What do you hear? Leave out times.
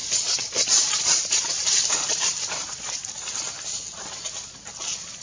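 Animal calls: a busy, irregular run of many short, high-pitched chirps and squeaks.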